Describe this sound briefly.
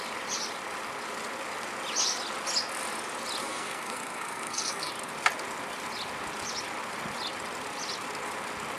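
Steady road and engine noise of a car driving, heard from inside the car.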